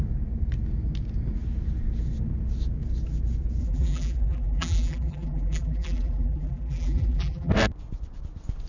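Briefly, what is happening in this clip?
A steady low rumble under scattered scraping and scratchy clicks.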